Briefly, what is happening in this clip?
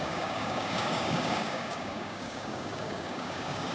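Sea surf washing on a sandy beach, with wind on the microphone.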